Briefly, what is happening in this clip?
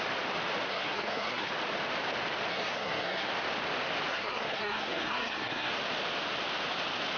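Mountain waterfall of the Yauzlar river rushing steadily over rock: a continuous, even hiss of falling water.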